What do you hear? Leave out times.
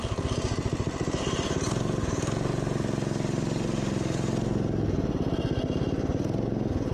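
Coleman CT200U minibike's small single-cylinder engine running as it is ridden.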